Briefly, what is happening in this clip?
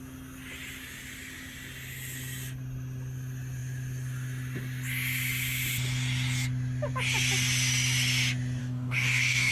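Young barn owls hissing.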